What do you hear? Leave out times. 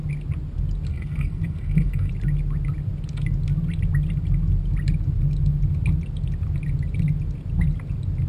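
Drops of water falling into a bowl of water: scattered splashes and plops over a steady low rumble that starts suddenly.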